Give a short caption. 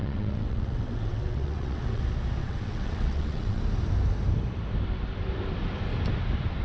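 Road traffic on a town street.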